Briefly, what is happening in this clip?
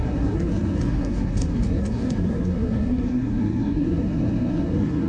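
Airbus A320's jet engines at takeoff thrust, heard from inside the passenger cabin: a loud, steady low rumble with several steady engine tones whose pitch steps a few times, during the takeoff run and climb-out.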